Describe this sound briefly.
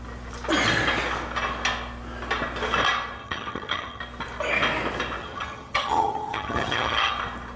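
Plate-loaded barbell being rolled out and back across a rubber floor mat for ab rollouts.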